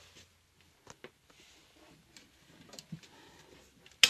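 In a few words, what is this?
breaker panel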